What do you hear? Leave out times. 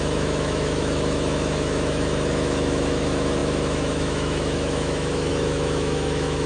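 Diesel engine of a portable band sawmill running steadily while the band blade cuts through a squared log, its mid-pitched tones wavering as the blade takes load.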